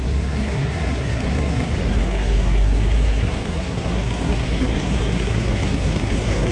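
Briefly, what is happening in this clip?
Scania R450 truck's 13-litre inline-six diesel idling steadily.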